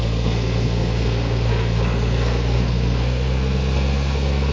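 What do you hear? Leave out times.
Hummer SUV's engine running steadily at low revs as it crawls slowly over a rocky dirt trail.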